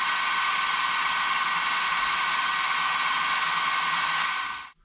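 Milling machine running, its drill bit boring a port hole into a brass model steam engine frame: a steady whine over a hiss that fades out near the end.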